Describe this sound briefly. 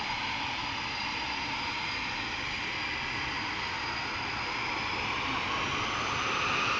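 Jet aircraft engines running with a steady high whine over a dense rushing noise.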